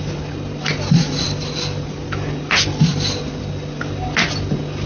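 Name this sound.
rolling pin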